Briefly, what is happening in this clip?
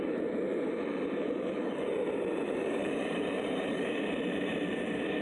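Propane burner of a Devil Forge melting furnace running at full blast, a steady jet-engine-like roar, with flame blowing out of the lid's vent.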